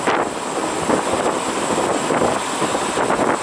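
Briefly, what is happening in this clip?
Diesel pump running with fuel rushing steadily through the nozzle into a semi truck's tank.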